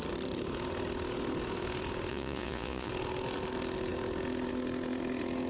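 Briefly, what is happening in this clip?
Mini bike's small single-cylinder four-stroke engine running hard at speed, its pitch rising and falling as the throttle is opened on the straights and eased for the turns, over a constant rush of wind.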